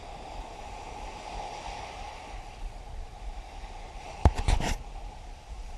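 Small waves lapping on a pebble shore, with wind rumbling on the microphone. About four and a half seconds in, a short quick cluster of sharp knocks stands out as the loudest sound.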